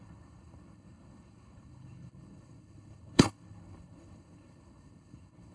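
A softball bat hitting a pitched softball once, a single sharp crack about three and a half seconds in, over a low steady background rumble.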